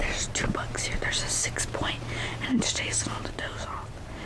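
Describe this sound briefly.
Two or more people whispering in short, hushed exchanges.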